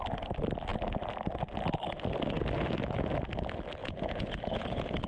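Waterfall pouring and splashing straight onto a body-worn action camera: a loud, dense rushing noise packed with sharp patters of water striking the camera housing.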